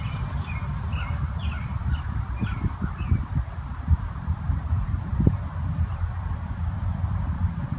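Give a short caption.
Wind rumbling on the microphone.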